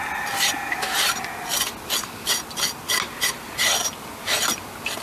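Kitchen knife scraping in short, irregular rasping strokes, about two a second.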